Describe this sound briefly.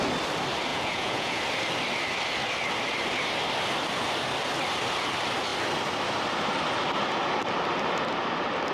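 A Tohoku Shinkansen train passing close by at high speed just after leaving a tunnel.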